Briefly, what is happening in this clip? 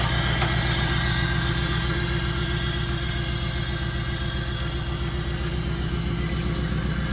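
1994 Camaro Z28's LT1 5.7-litre V8 idling steadily.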